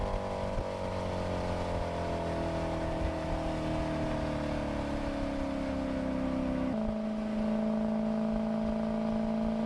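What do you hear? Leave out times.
Maserati Quattroporte Sport GTS's 4.7-litre V8 running at speed, its note holding steady with a few brief shifts in pitch, a quick rise and fall in revs.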